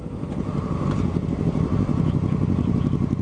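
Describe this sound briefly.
Motorcycle engine running, heard from the rider's helmet camera.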